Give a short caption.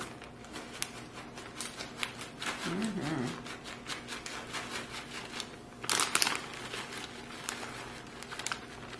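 Plastic bag of shredded cheese crinkling and rustling as the cheese is shaken out of it.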